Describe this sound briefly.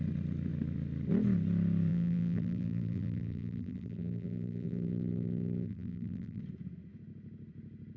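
2019 Yamaha MT-07's 689 cc parallel-twin engine running through an Akrapovic full exhaust system on the move, its note rising and falling with the throttle.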